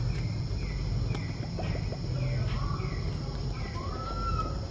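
Outdoor ambience: a steady, high insect drone with a bird repeating short falling chirps about twice a second, and a longer call about four seconds in.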